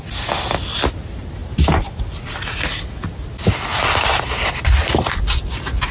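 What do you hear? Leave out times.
Stack of paper sticker sheets being handled and sorted by hand: sheets rustling and sliding against one another, with frequent short taps and flicks of paper.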